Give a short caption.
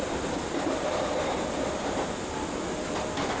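Osaka Municipal Subway 66 series train running between stations, heard from inside the car: steady wheel and track noise with a few sharp rail-joint clicks.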